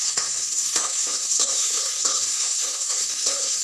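Ginger-garlic paste and whole spices sizzling in hot oil in a stainless steel kadai, with a metal spoon scraping against the pan in irregular strokes, about two a second, as it is stirred and sautéed.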